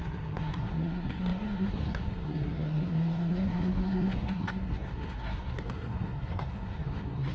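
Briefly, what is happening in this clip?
Tennis ball struck by rackets in a rally.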